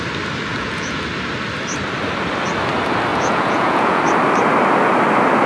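The swollen Chenab river rushing fast and high, carrying sand and snow debris: a steady rushing of water that grows louder from about two seconds in. The rise is thought to be an avalanche-made dam upstream having just broken free.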